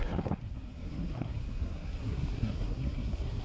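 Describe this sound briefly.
Wind buffeting an action-camera microphone on a mountain bike riding fast down a dirt trail, over a steady rumble from the tyres.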